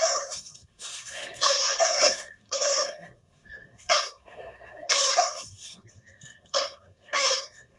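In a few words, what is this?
dog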